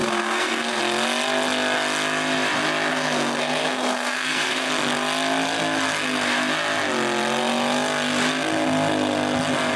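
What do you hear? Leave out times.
Drag car's engine held at high revs through a tyre-smoking burnout, its pitch wavering up and down as the throttle is worked, over the hiss of spinning rear tyres.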